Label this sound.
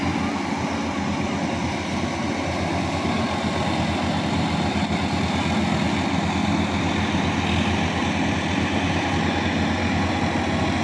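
tractor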